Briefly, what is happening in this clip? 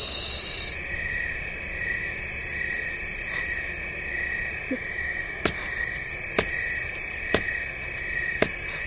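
Night ambience of frogs and insects calling in steady, evenly repeating pulses, with faint scattered clicks.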